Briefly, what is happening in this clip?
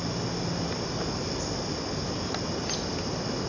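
Crickets calling in a steady high-pitched chorus, with short higher chirps now and then, over a low background hiss.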